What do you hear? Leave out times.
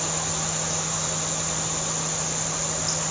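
Steady, high-pitched insect chorus: a constant shrill buzzing drone.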